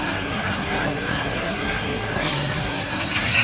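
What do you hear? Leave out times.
Birds chirping in short scattered calls, a few clusters of them, over a steady background hum of the city street.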